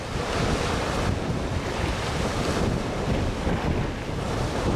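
Small waves washing onto a sandy beach, with gusty wind buffeting the microphone.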